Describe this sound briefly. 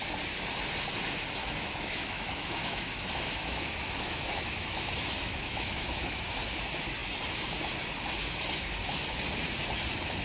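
Freight train of open steel wagons passing close by, its wheels running steadily on the rails.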